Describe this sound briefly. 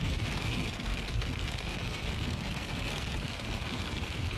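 Rain beating on a car, with tyre noise on a wet, slush-covered road, heard from inside the car. It runs as a steady noise.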